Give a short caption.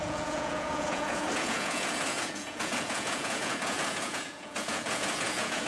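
Freight trains passing at close range.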